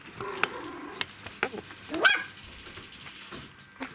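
Three-week-old poodle puppies making small vocal sounds as they play: a wavering whine in the first second, then a loud, rising yelp a little after two seconds in. Light clicks and knocks are scattered throughout.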